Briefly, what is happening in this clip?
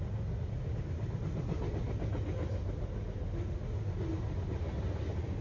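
Freight cars of a CSX manifest train rolling past at the trackside: a steady, loud rumble of steel wheels on rail.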